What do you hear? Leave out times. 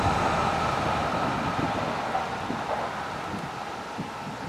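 Hokuriku Shinkansen high-speed train passing on an elevated line.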